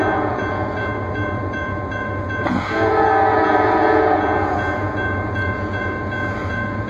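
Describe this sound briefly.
Grade-crossing warning bell ringing steadily as the gates lower.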